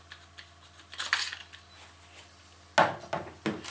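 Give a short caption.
Plastic and metal clatter as the clamping vise of a Dremel Multi-Vise 2500 is loosened and lifted off its ball-joint head.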